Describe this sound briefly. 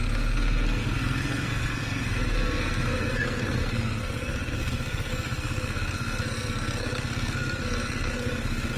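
ATV (quad bike) engine running steadily while the machine rides along a dirt trail.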